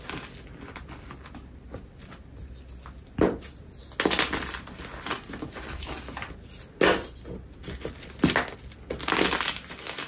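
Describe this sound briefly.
Baked, dyed gym chalk being crushed: sharp single cracks now and then, between longer spells of crumbly, flaky crunching.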